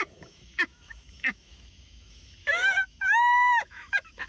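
Young women laughing hysterically in short bursts, then a high-pitched shriek about three seconds in, held for about half a second and rising and falling at its ends.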